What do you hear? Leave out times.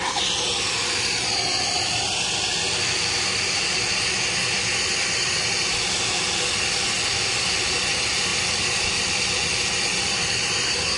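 High-speed rotary tool scrubbing an aluminum cylinder head of a 5.3 V8, a steady whine over harsh abrasive noise.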